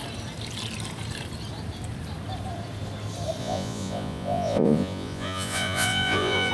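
Rooster crowing near the end, with faint fowl calls before it. A single sharp knock about four and a half seconds in is the loudest sound.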